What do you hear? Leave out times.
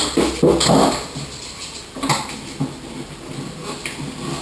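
Plastic clicks and knocks as the filled paint cup of an Earlex HV3500 spray gun is fitted and the gun is handled and set down on its cardboard box.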